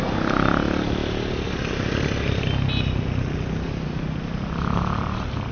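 Street traffic: engines of passing motor vehicles making a steady low rumble that swells and eases a couple of times.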